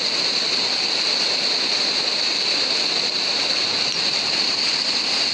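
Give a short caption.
Whitewater river rapids rushing steadily at close range, an even hiss-like noise without a break.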